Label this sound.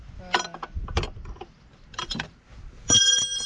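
metal clank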